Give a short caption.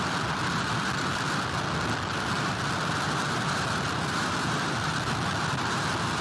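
Steady, unbroken roar of storm wind and heavy surf during Hurricane Florence, holding at one level throughout.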